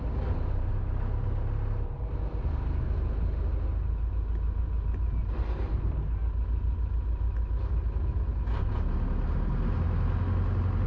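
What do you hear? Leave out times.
Towboat's engine running steadily under load, pulling a large motor yacht on a tow line.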